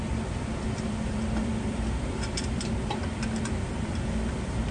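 Steady low mechanical hum of running equipment, one constant tone under a rumbling drone. A few light clicks come in about halfway through as hands work among the fryer's fittings.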